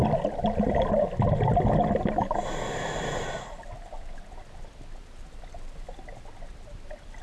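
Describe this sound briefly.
A scuba diver's regulator heard underwater.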